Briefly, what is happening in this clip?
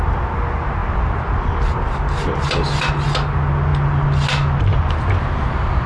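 A few light metallic clicks and taps as bolts and mount hardware are handled by hand on the side of an engine block, over a steady low rumble.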